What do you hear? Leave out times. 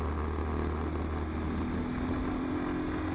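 BMS Prestige 150cc scooter's single-cylinder GY6 four-stroke engine heard through its dash camera: running steadily and fairly quietly while the scooter stands at a stop.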